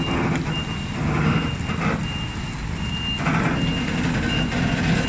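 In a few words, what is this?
reversing alarm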